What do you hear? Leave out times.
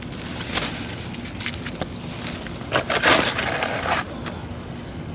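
Burnt, charred clothing being scraped up off the pavement by hand and dropped into a black plastic garbage bag: scattered crunches and clicks.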